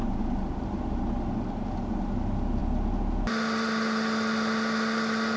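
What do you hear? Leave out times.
A warm 2.0-litre turbocharged four-cylinder of a BMW 330i idling in park, heard from inside the cabin.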